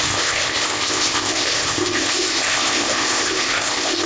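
Oil sizzling steadily in an aluminium pot with fried onions, bay leaves and whole spices cooking in it. The sound cuts out for a split second near the end.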